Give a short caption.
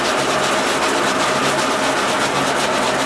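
Steel axe blade being ground on an angle-grinder sanding disc spun by a metal lathe: a steady rough grinding hiss that starts suddenly as the edge meets the disc, over the lathe motor's even hum.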